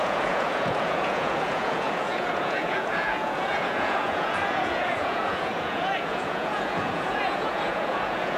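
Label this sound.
crowd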